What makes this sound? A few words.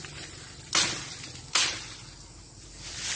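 wood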